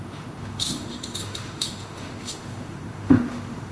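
Small plastic LEGO pieces clicking and rattling against each other as they are handled, in a few short bursts, with one louder knock near the end.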